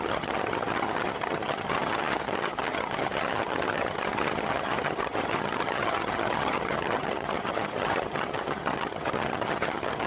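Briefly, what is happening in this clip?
Steady rush of wind and motor noise from a scooter cruising at highway speed, the wind buffeting the microphone evenly and without a break.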